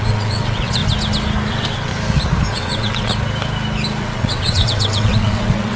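A songbird singing short phrases of quick, high chirps, about a second in and again near the five-second mark, over a steady low rumble.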